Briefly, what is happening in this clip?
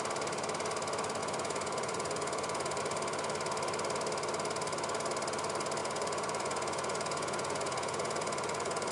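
Cine film projector running: a steady, even mechanical clatter from its film-advance mechanism, unchanging throughout.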